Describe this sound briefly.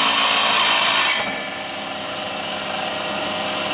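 Bench-mounted circular saw on a combination woodworking machine, ripping long wooden boards.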